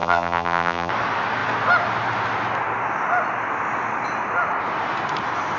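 Canada geese honking: four short calls spaced a second or so apart, over steady background noise.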